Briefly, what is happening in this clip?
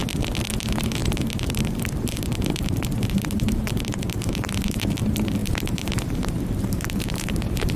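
Wood fire in a fireplace crackling, with many quick sharp pops and snaps over a low steady hum.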